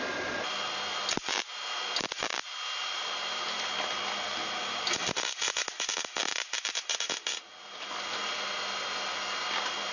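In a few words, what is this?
welder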